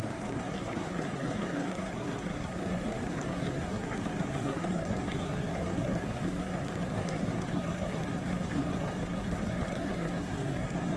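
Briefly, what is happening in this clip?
Steady engine hum at idle.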